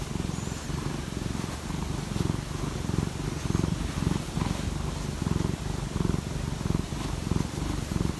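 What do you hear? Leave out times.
Orange tabby cat purring steadily, a faint low rumble, while its scalp is pinched and massaged: the purr of a relaxed, contented cat.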